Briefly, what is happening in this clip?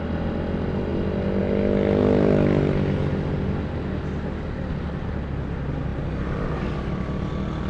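Yamaha Mio GT automatic scooter engine running at a steady cruise, heard from the rider's seat.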